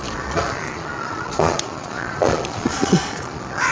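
A bird calling: two short calls about a second and a half and two and a half seconds in, with a few fainter ones just after.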